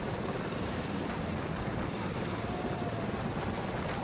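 Military transport helicopter hovering, its rotor and turbine noise steady, with a rope hanging down for troops to descend.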